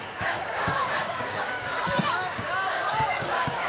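Basketball sneakers squeaking on a hardwood court in many short chirps, with a basketball bouncing during live play.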